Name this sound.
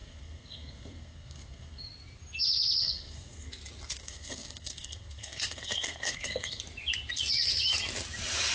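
crimping pliers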